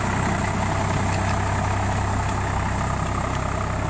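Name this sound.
tractor engine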